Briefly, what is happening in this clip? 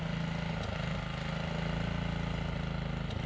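Gasoline engine of a two-stage snowblower running steadily.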